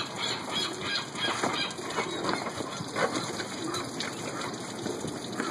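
Birds calling in short, irregular, repeated calls.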